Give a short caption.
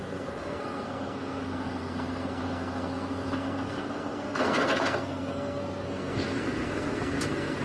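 Komatsu PC 210 LC hydraulic excavator's diesel engine and hydraulics working, with the Fendt 930 Vario tractor running beside it, as gravel is loaded into a dumper trailer.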